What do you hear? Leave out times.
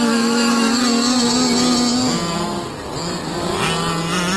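Several 1/5-scale RC cars' small two-stroke petrol engines racing around a dirt track, their whines overlapping and constantly rising and falling with throttle.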